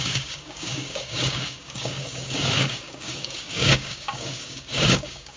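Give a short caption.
Hands squeezing and kneading salted wild garlic shoots in a stainless steel sink.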